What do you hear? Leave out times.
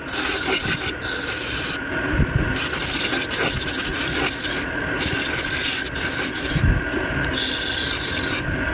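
Wood lathe running with a steady high whine while a hand-held turning tool cuts the spinning wooden spindle. The scraping hiss of the cut comes and goes as the tool is pressed in and eased off.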